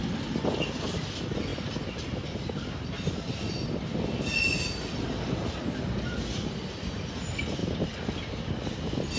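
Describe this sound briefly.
Container freight train rolling past with a steady low rumble of wagon wheels on the rails. Five short bouts of high-pitched squealing come from the wagons.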